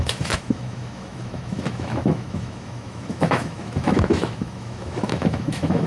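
A cat dashing and pouncing on carpet: a string of soft thumps and scuffs. The loudest cluster of thumps comes about two-thirds of the way through.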